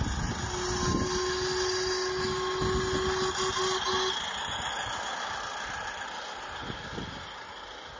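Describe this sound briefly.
Miniature ride-on railway locomotive and its wagons running past on the track, louder as it passes.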